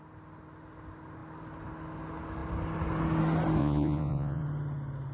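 1985 Aston Martin V8 driving past: its steady V8 engine note and tyre noise build as it approaches, are loudest as it passes about three and a half seconds in, then fade. The sound cuts off abruptly near the end.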